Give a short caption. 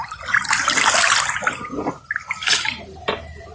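A paddle working in shallow water.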